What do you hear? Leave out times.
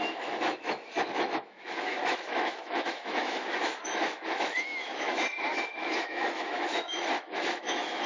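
School marching band's drum section beating a steady marching rhythm, with a few short bell-lyre notes ringing over the drums.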